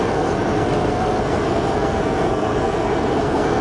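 Steady machinery drone aboard a research ship: a constant hum under an even rushing noise, unchanging throughout.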